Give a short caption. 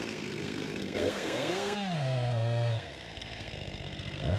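Stihl MS 261 C-M two-stroke chainsaw bucking a log: the engine revs up and drops back again and again as the throttle is squeezed and released.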